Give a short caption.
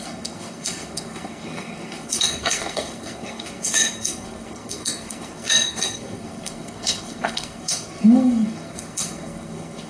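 Spoon clinking and tapping against a ceramic rice bowl and plates during a meal of seasoned crab.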